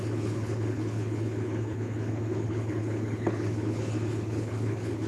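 A steady low mechanical hum, like a fan or electrical appliance running, with one short click about three and a half seconds in.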